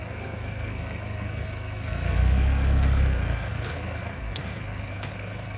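Loaded diesel tipper truck's engine idling, swelling louder for about a second and a half around the middle. Faint ticks sound a little under a second apart over it.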